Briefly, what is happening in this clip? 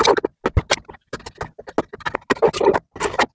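Hands opening a small blind-box package: the packaging crinkles and clicks in quick, irregular bursts.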